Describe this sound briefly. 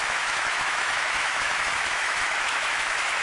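Large auditorium audience applauding, starting all at once and holding steady.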